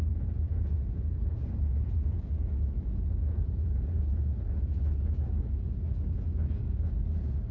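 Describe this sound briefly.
Unification Express passenger train running: a steady low rumble, with faint clicks and rattles over it.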